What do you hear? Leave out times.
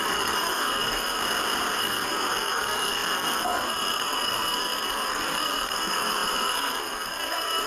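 Hair dryer running steadily.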